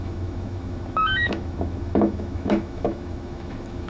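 An AnyTone 878 handheld radio's quick run of rising beeps about a second in, its power-on tones as it is switched back on. A few faint clicks of handling follow.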